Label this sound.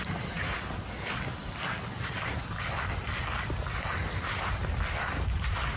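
footsteps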